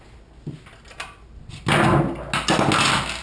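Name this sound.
metal tools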